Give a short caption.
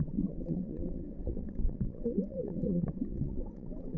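Underwater sound picked up by a submerged camera: a muffled low wash of moving water with wavering gurgles of bubbles and scattered small clicks throughout.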